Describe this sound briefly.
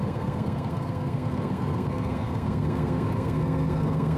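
Diesel engine of a Nissan Diesel KL-UA452MAN city bus running steadily, its note drifting gently up and down in pitch.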